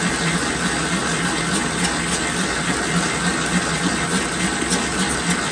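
Famag IM8S spiral dough mixer running at speed setting 7, its spiral hook churning a large batch of pizza dough in the bowl. The steady motor whir carries a rhythmic low pulse. This is the short final remix that pulls the rested dough back together.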